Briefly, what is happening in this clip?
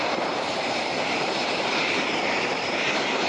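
Military jet engines running on the flight line.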